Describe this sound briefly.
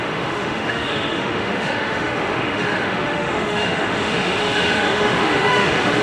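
Amtrak HHP-8 electric locomotive arriving along the platform.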